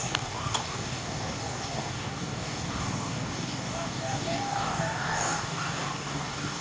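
Birds calling off and on in the open air, with a few faint clicks about half a second in and a low engine hum building near the end.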